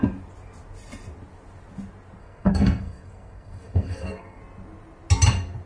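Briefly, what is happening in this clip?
Cookware clattering as pots, a frying pan and a bowl are handled and set down on a gas stove top.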